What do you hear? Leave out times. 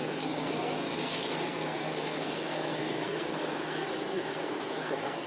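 Steady outdoor background noise with a low hum like a running engine or distant traffic.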